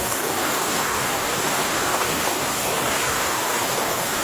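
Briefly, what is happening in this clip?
Waterfall spilling over a concrete ledge into a bathing pool: a steady, unbroken rush of falling water.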